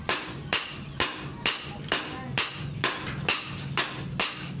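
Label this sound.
forging hammer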